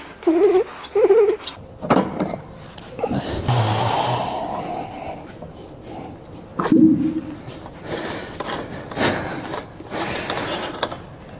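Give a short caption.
A handheld power tool running in short pulses.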